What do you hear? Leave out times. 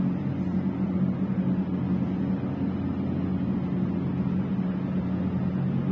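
Steady low machine drone with a few held low tones and no breaks.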